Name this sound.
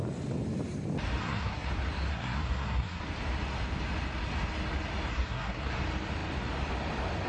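passing train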